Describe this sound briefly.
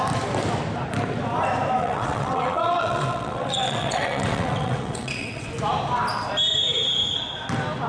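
A basketball being dribbled and played on an indoor court, repeated thuds echoing in a large sports hall, with players' voices calling out and a few short high squeaks.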